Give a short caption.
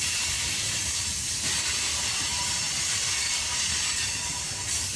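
Freight cars (tank cars and covered hoppers) rolling past on a curve, their steel wheels hissing and squealing against the rails over a low rumble.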